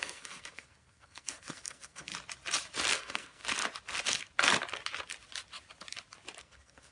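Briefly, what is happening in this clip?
Gift wrapping paper crinkling and tearing in irregular bursts as a dog noses into and pulls at a wrapped present.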